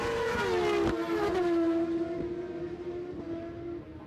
Silverstone Circuit, Towcester, UK - World Superbikes 2004 ... superbikes ...
World Superbikes 2004 ... Qualifying ... part two ... one point stereo mic to minidisk ...
12 June 2004